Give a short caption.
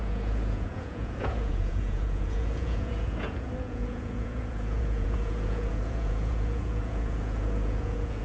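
Volvo EC210DL crawler excavator digging and swinging: its diesel engine runs steadily under working load, with a sharp metallic clank now and then.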